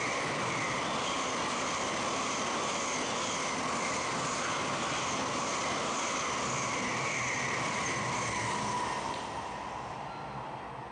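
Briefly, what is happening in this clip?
Tokaido Shinkansen bullet train passing through a station at speed.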